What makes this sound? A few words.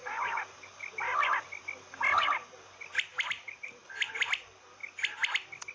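quail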